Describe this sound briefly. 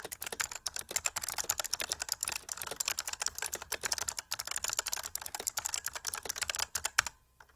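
Rapid typing on a Razer Huntsman Elite keyboard with Razer's clicky optical (purple) switches.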